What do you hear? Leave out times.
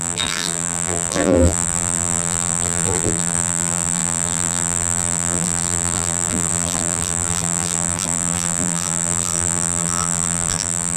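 Metal lathe running steadily as it turns an aluminium part, a low hum with even overtones.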